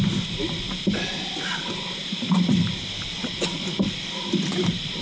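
Scattered knocks and bumps of people shifting and handling a catfish in a small inflatable boat, with the loudest knock right at the start, over a steady high-pitched hum.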